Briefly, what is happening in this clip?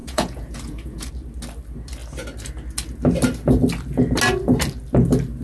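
Pots, dishes and utensils being handled.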